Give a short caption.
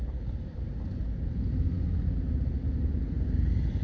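Motorcycle engine running at road speed under wind rumble on the microphone.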